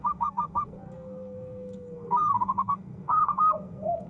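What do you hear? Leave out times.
Zebra dove (perkutut) cooing.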